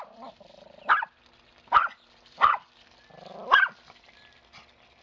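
Small dog barking in five sharp barks about a second apart, bark-warnings at the rival dog in a tug-of-war over a garden hose.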